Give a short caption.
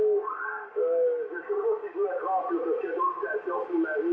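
CB radio receiver on 27.625 MHz giving out steady static hiss.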